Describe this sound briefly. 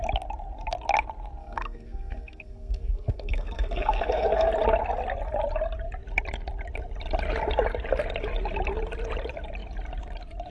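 Canoe paddle strokes heard underwater: about three muffled rushing, gurgling surges of water as the blade sweeps through, over a steady low rumble.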